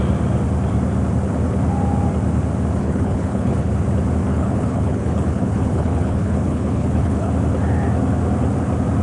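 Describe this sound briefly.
Car engine idling steadily, heard from inside the cabin of a stopped car as a constant low hum.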